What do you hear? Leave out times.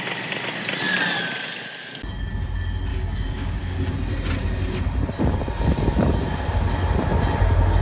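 An Amtrak Acela Express high-speed electric trainset passing at speed, with rapid rail clicks and whining tones that glide in pitch.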